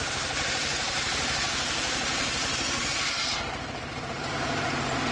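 Engine-driven mobile circular sawmill ripping a weru log: a steady engine drone under the hiss of the blade cutting through the wood. The cutting noise stops suddenly about three and a half seconds in as the blade clears the log, leaving the engine and the freewheeling blade running, and builds again near the end as the next cut begins.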